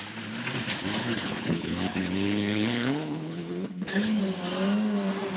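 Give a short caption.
Rally car engines at full throttle, the note rising and falling through gear changes.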